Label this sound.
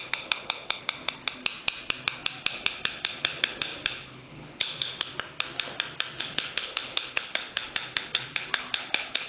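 palette knife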